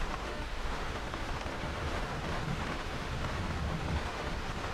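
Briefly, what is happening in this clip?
Heavy rain falling, a steady dense patter of drops.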